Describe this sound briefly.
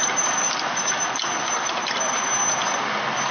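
Eating sounds: a few sharp clicks and crinkles from a plastic fork scraping aluminium foil around tacos, over steady vehicle noise in the background.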